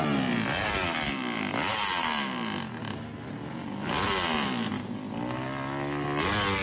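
Racing underbone motorcycle engine being revved hard while held in place, its pitch sweeping sharply up and falling back about five times.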